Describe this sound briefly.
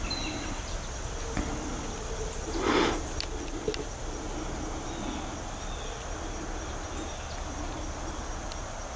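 Steady, high-pitched insect drone outdoors.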